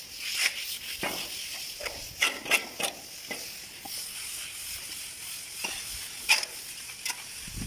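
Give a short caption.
Hand floats and trowels scraping over wet cement plaster on a wall, in short irregular strokes.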